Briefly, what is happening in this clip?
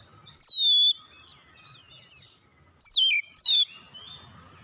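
Oriental magpie-robin (kacer) singing loud phrases of quick, high, sharply falling whistled notes.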